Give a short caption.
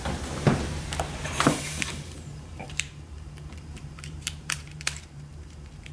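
Clear plastic wrapping crinkling and tearing as it is cut with scissors and stripped from a wristwatch and its strap, in scattered bursts with sharp clicks.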